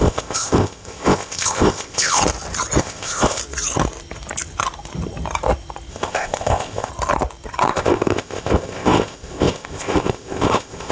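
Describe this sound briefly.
Frozen matcha ice cubes being bitten and chewed: a continuous run of crunches and cracks as the ice breaks between the teeth.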